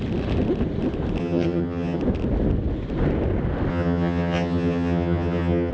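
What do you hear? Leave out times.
Heavy wind rushing over the camera's microphone during a fast ski descent, with the skis scraping and chattering over packed snow in many short sharp clicks.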